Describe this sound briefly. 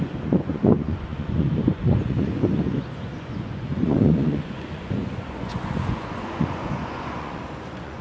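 Electric lift motor of a CH5065 portable scissor-lift platform running steadily as it slowly raises a folded power wheelchair.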